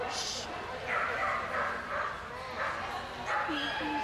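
A dog barking, about six quick, high barks starting about a second in.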